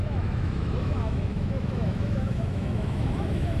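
Motorcycle underway in a group of bikes, its engine and wind on the action camera's microphone blending into a steady low rumble.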